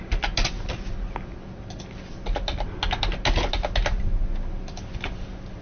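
Computer keyboard typing: irregular, fairly faint keystrokes in short runs separated by brief pauses.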